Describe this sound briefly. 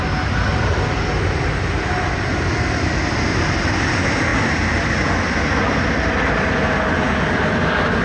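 Jet roar from a Qantas Boeing 787-9's Rolls-Royce Trent 1000 turbofans at climb power after takeoff. The roar is steady.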